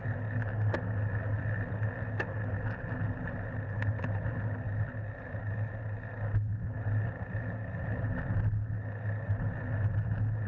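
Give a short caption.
Steady wind and road rumble picked up by a camera mounted on a moving bicycle, with a constant low hum and scattered light ticks from the mount and frame over bumps.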